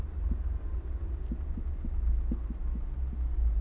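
A steady low hum with a few faint, soft ticks scattered through it.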